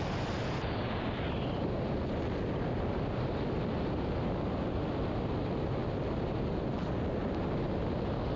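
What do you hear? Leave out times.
Mori Seiki horizontal CNC machining center milling a pocket in aluminum under flood coolant: a steady, even rushing noise from the coolant spray and cutting, with no distinct tones.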